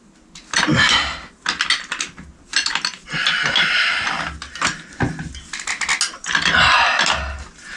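Pipe wrench working threaded steel well pipe and fittings: irregular metal clicks and scraping in short bursts as the fittings are turned tight.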